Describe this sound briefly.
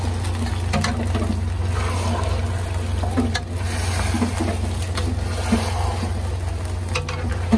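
Metal spatula stirring and scraping makhaddi halwa in a black iron karahi, with sharp clicks where it strikes the pan, over the steady sizzle of the mixture cooking on a gas burner. A steady low hum runs underneath.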